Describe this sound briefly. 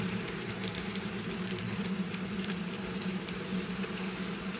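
Electric model train running on its track: a steady motor hum and rolling wheel noise with scattered light clicks. It swells as the train comes closest and eases off as it runs away.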